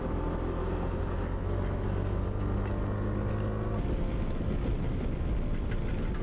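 KTM 390 Duke's single-cylinder engine running at road speed under heavy wind rush on the microphone. Its steady note shifts a little past halfway, and a couple of sharp ticks come near the end.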